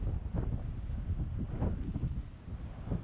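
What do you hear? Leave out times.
Sea waves breaking and washing over rocks, with heavy wind buffeting the microphone.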